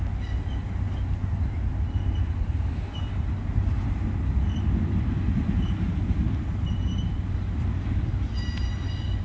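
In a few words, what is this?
train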